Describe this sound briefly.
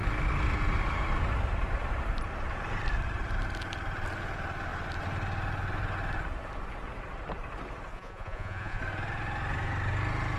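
Motorcycle engine running under way, its pitch rising and settling several times over a steady low rumble.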